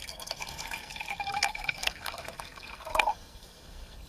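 Coffee poured from a glass jar into an enamel camping mug: a splashing trickle with a faint ringing tone from the filling mug. It stops about three seconds in.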